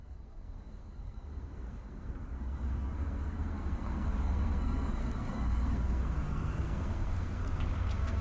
Sound effects > Vehicles
VEHCar-Tascam DR05 Recorder, CU Toyota Highlander, Approach, Stop Nicholas Judy TDC
A Toyota Highlander approaching and stopping.
approach, car, stop, Tascam-brand, Tascam-DR-05, Tascam-DR05, toyota-highlander